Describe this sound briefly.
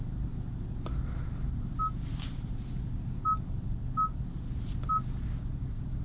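About fourteen short, single beeps at one pitch, spaced irregularly, from the Genesis G70's controls as settings menus are stepped through. Underneath is a steady low hum from the car's 2.0-litre turbo four-cylinder idling.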